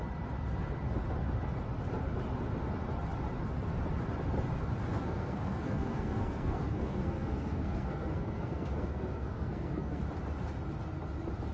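A metro train running, heard from inside the carriage: a steady, even low rumble.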